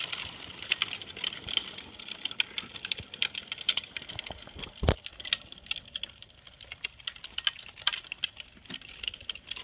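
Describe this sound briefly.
Hard plastic wheels of Big Wheel tricycles rolling over asphalt: a dense, irregular clatter of small clicks.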